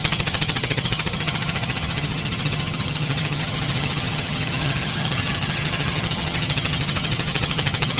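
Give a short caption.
Diesel engines of a 1971 Russian T-25 and a Mahindra 235 tractor running hard under full load as the two pull against each other, a loud, fast, even exhaust chatter.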